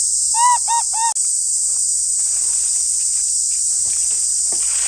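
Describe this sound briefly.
Steady high-pitched insect chorus.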